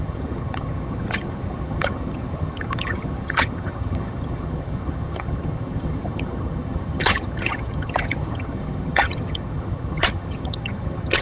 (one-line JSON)
{"title": "Rixensart, Belgique - Waves on the lake", "date": "2016-09-04 15:50:00", "description": "There's wind on this sunday afternoon. On the Genval lake, small waves crash on the border.", "latitude": "50.73", "longitude": "4.52", "timezone": "Europe/Brussels"}